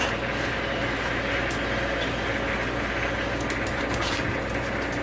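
Clear plastic overwrap film rustling and crinkling as a DVD case is folded into it by hand at an overwrapping machine. A sharp crackle about a third of half a second in is the loudest sound, followed by smaller rustles and clicks, over a steady low hum.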